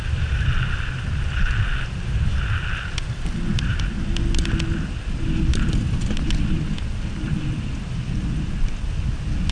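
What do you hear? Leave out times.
Wind rushing over the microphone of a camera riding on a bicycle coasting fast downhill on a paved road, with a steady low rumble and a few sharp knocks from bumps in the road.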